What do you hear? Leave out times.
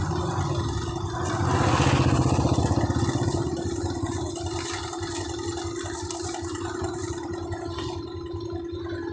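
Motorcycle engine idling with a steady low pulsing rumble and a constant hum.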